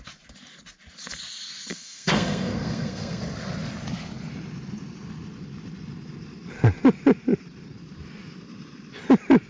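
Inflatable sleeping pad's valve opened: air suddenly rushes out with a loud hiss about two seconds in, fading over several seconds as the pad deflates. Two quick runs of short, sharp squeaks follow near the end.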